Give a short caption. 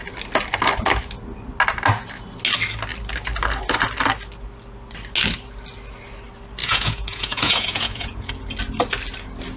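Screws being taken out of a Lenovo IdeaPad 3 laptop's plastic bottom cover with a precision screwdriver.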